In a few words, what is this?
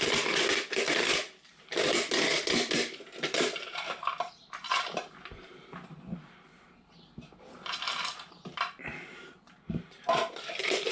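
pellet grinder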